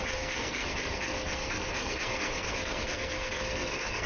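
Sandpaper on a hand block wet-sanding the clear coat over a fiberglass bass boat's gel coat in quick, even back-and-forth strokes, about four or five a second. The extra clear coat's high spots are being sanded down level with the surrounding finish.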